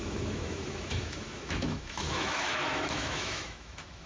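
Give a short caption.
A sliding screen door is handled and rolled open along its track: a few knocks.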